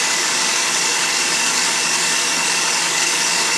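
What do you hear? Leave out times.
Central Machinery (Harbor Freight) 7x10 mini lathe running at high speed in forward, its motor and change gears driving the lead screw with a steady whine.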